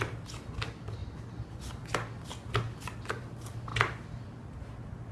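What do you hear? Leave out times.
Playing cards being dealt onto a cloth-covered table.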